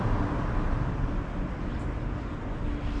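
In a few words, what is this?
vehicle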